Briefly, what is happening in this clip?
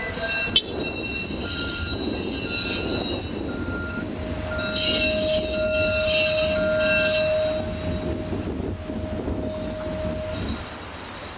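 PCC streetcar rolling slowly around a curve of track, its steel wheels squealing on the rails in long high-pitched stretches over a low rumble.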